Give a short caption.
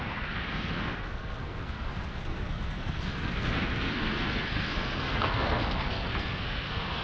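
Strong wind buffeting the microphone.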